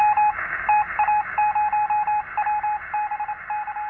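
Morse code: a single beeping tone keyed on and off in short and long pulses, with a buzzy edge, slowly fading away.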